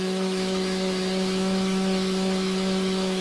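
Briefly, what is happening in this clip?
Wet-and-dry abrasive paper rubbed by hand along a steel bill hook blade, an even scratchy rubbing.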